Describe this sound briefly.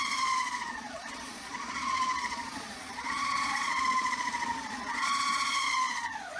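Hole saw on a drill press cutting through a thin brass crash cymbal, the cymbal ringing with a loud, high squeal.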